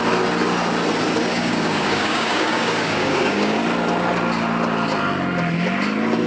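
Hummer H1's V8 engine running hard under load as the truck spins donuts, with the rush of spinning tyres throwing snow and gravel. The engine's pitch dips about five and a half seconds in and then rises again.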